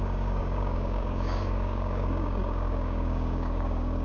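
BMW GS motorcycle engine pulling at a steady pitch in first gear up a steep mountain-pass gradient.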